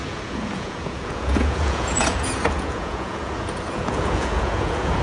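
Rustling and scraping of a handheld phone being carried and handled, with a short run of sharp clicks a little over one and a half seconds in, over a low rumble.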